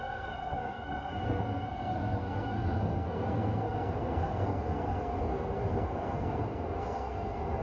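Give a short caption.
E217 series electric commuter train running, heard from behind the driver's cab. Its traction motors whine in several tones that climb in pitch over the wheel and track noise.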